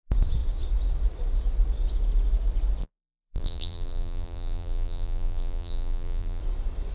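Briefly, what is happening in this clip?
Small songbirds chirping.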